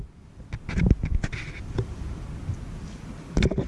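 Handling noise as the action camera is picked up and repositioned: irregular knocks, clicks and a low rubbing rumble on the microphone, bunched about a second in and again near the end.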